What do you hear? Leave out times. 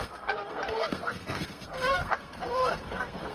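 Canada geese honking in a flurry of overlapping calls while they fight on the water.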